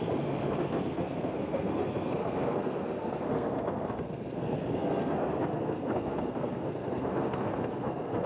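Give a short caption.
Wind buffeting the microphone of a vehicle moving along a paved road, with road and vehicle noise and a faint high whine underneath.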